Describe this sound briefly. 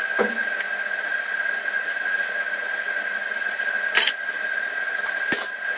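Scattered sharp clicks and knocks from hands working network cable at a patch panel.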